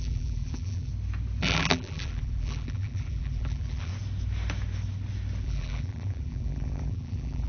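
Domestic tabby cat purring steadily, a continuous low rumble, with brief rustles at the very start and about a second in.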